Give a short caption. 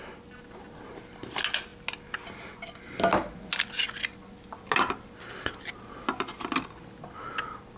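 Hands opening a Leaf Metal Draft baseball card box and handling the plastic card holder inside.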